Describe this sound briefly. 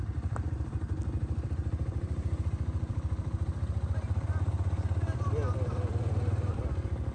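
Motorcycle engine running steadily at low speed, heard from on the bike as it rides along a rough dirt track.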